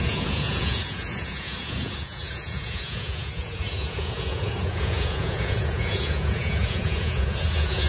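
Freight cars rolling past close by: steady rumble of steel wheels on rail with a high hiss, growing a little louder near the end.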